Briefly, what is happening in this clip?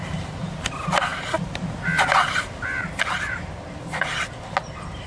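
Chef's knife chopping a tomato on a wooden cutting board.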